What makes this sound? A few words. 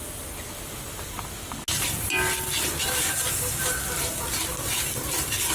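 sizzling sugar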